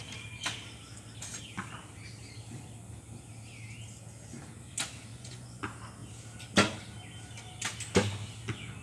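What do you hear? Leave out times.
Recurve bowstrings snapping forward on release as several archers shoot in turn.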